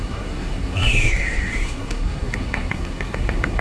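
A faint short whistle that falls in pitch about a second in, then a quick run of about ten light clicks, several a second, from computer input at the desk.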